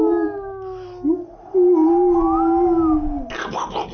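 Long, wavering howls, two overlapping at first and then one drawn-out howl, in a spooky segment sting. A burst of rushing noise comes in near the end.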